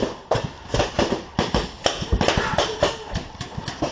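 Paintball gunfire: irregular sharp pops and knocks at about four a second, the loudest a little past one and a half seconds in, from paintball markers firing and balls striking the wooden structure.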